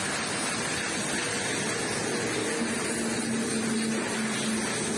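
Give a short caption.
Pressure washer's high-pressure water jet spraying a truck trailer's fabric curtain side and its wheels: a steady hiss of spray and splashing water.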